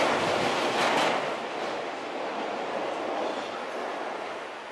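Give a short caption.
Tokyu 8500 series electric train pulling out of a station.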